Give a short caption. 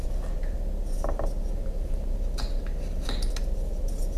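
Carving knife cutting into a basswood block by hand.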